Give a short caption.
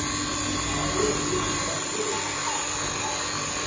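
Refrigeration machinery running steadily.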